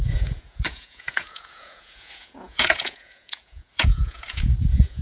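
Pickaxe striking hard, stony soil: three sharp blows, about a second in, near three seconds and at four seconds, with a low rumble around the first and last.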